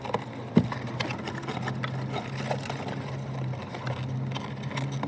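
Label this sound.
hand tools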